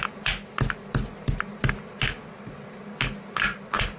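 Stone pestle pounding black cardamom pods in a stone mortar: sharp strikes at about three a second, with a short pause a little past halfway.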